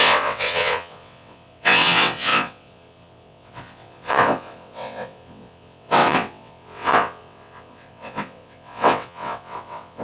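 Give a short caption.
Chef's knife cutting chayote on a wooden cutting board.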